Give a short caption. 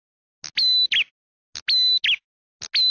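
Looped lure call (suara pikat) of a ciblek klawu / prenjak bird.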